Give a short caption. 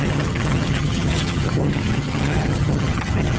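Strong wind buffeting the camera microphone: a steady low rumble with a few short clicks scattered through it.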